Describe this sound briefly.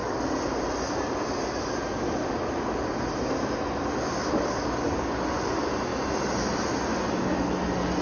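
Claas Axion 810 tractor with a tandem-axle dump trailer driving over dirt: the diesel engine runs and the rig rolls along, a steady mechanical noise.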